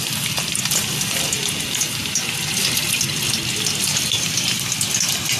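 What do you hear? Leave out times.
Chopped onion frying in hot oil in a metal pot: a steady sizzle with frequent small crackles and pops.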